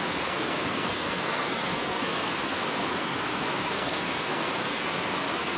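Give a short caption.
Rushing water of a mountain stream: a steady, even rush.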